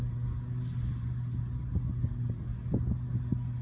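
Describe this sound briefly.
Self-propelled forage harvester, which the title gives as a Claas Jaguar 870, chopping grass from a windrow and blowing it into a trailer, with the tractor hauling the trailer running alongside. Together the engines and chopper make a steady drone with a constant low hum.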